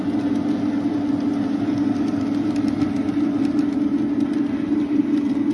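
N scale model trains running on the layout: a steady motor hum with faint, irregular light clicking from the wheels on the track.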